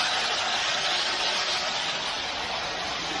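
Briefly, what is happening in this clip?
Wet ready-mix concrete sliding down a concrete mixer truck's steel chute and spilling into the form, a steady rushing noise.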